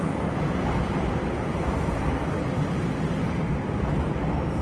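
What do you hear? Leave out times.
JR Hokkaido 789 series electric express train pulling into the platform, its running rumble growing steadily louder as it nears and draws alongside.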